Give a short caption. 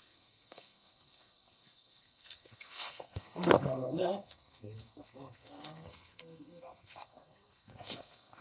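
Steady high-pitched drone of forest insects, with scattered faint clicks and knocks from a homemade muzzle-loading gun being handled.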